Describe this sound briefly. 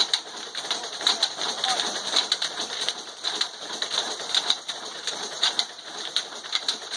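Dense, continuous chatter of many small birds calling at once, with a steady rushing noise underneath.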